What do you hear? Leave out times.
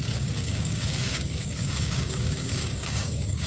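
Brief crinkling rustles from close hand movements.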